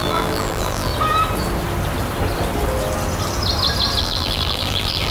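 Small birds chirping over a steady outdoor background hiss, with a fast run of repeated high chirps about three and a half seconds in.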